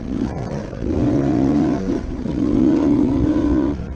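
Dirt bike engine running under throttle while riding, its pitch rising and falling as the throttle is opened and eased. It gets louder from about a second in.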